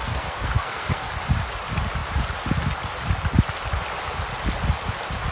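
Small sea waves washing and lapping among rocks and stones on a calm shore, a steady watery wash, with wind buffeting the microphone in irregular low rumbles.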